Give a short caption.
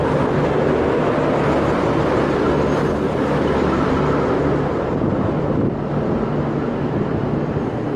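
A V/Line diesel passenger train passing through the station at speed.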